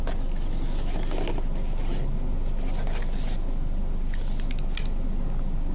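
Light scattered clicks and scratches of a small cardboard box and a utility knife being handled. Near the end the knife blade works under the box's paper tape.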